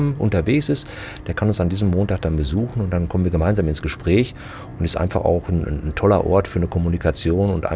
St. Barbara-Klinik Hamm-Heessen, Am Heessener Wald, Hamm, Germany - Ralf Grote - radio at the edge of the forest...
We are with Ralf Grote, behind a window of the “St Barbara Hospital”… or better, one of the large windows of a Radio studio of the “Bürgerfunk” (community radio) of the city. What makes this place so special that Ralf can be found here, often on several evening of the week, after work, making radio. Ralf beginning to tell, and opens the window to the forest…
The “Radio Runde Hamm” (RRH) is an open studio, where residents can come to make Radio programmes, or learn how to do it. A group of radio-enthusiasts between 17 and 70 years old is “running the show”, assisting and training new-comers. Ralf Grote is part of this since 1999, today he’s the studio manager…
Wir stehen mit Ralf Grote an einem Fenster der “Barbaraklinik” … oder besser, des Studios der Radio Runde Hamm. Was macht diesen Ort so besonders, dass Ralf hier mehrmals in der Woche abends, nach getaner Arbeit noch hier zu finden ist…? Ralf erzählt und öffnet das Fenster zum Wald….